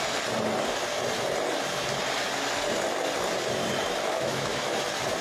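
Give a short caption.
Electric hand mixer running steadily.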